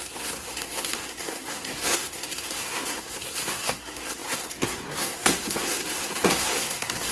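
Packaging crinkling and rustling as a shoe box is opened and the shoes are unwrapped, a steady crackle dotted with sharp crackles and small knocks.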